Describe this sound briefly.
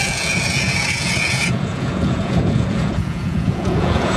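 Metal lathe running with a steady low hum while screw-cutting an internal thread in a brass nut.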